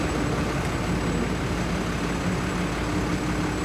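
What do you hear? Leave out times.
Heavy machinery engine running steadily with a low hum, the sound of the crane and truck equipment working during the lift.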